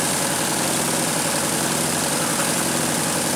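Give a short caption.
Washing machine's electric motor running with a steady hum.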